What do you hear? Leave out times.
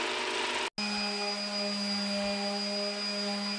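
Electric jigsaw cutting white melamine-faced particleboard, a steady buzzing cut.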